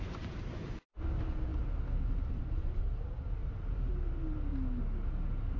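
Steady background hum that cuts off abruptly about half a second in, then the low rumble of a bus riding through city traffic, heard from inside the bus. A faint tone rises and then falls about halfway through.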